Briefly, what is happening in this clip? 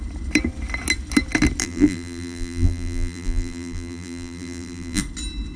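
Air Arms S410 air rifle being handled on the range.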